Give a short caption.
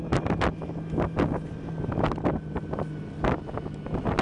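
Snowmobile engine running at a steady drone while riding over snow, with wind buffeting the microphone and frequent short knocks.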